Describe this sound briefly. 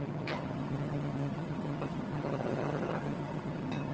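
A covered wok of squid and napa cabbage cooking on the stove: a steady low rushing hum from the burner and kitchen. It is broken by a few sharp clicks and pops from the wok and lid.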